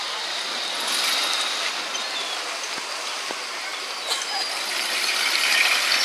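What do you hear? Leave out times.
Outdoor street noise.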